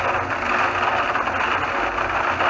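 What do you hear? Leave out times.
Homemade cement mixer built from a 55-gallon steel drum, running steadily: its motor and drive turn the drum with a continuous rattling clatter.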